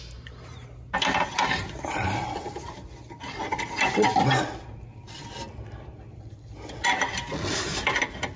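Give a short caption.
Hand work on a new PTO engagement cable being fed around a riding lawn tractor's deck and brackets: irregular scraping and rubbing of cable and hands against metal, broken by sharp clicks and knocks.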